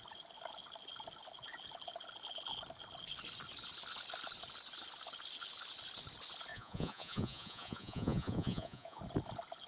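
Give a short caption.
Gravity-feed spray gun hissing as compressed air sprays paint.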